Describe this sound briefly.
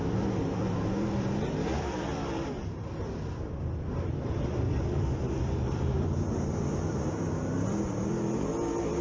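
Dirt Super Late Model's V8 racing engine heard from inside the car, running hard under throttle.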